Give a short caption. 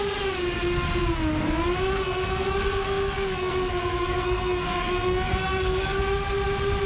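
Walkera F210 racing quadcopter's motors and propellers whining, heard from the onboard camera. The pitch climbs and dips over and over with the throttle through turns.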